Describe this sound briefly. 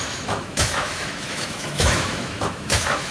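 Pneumatic wire-mesh welding machine.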